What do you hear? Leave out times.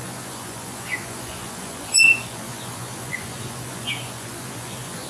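Common linnet singing.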